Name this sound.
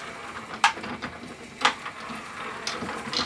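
LEGO ball machine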